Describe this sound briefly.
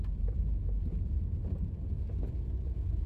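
Low, steady engine and road rumble heard from inside a vehicle driving slowly through rainy city traffic, with scattered light ticks.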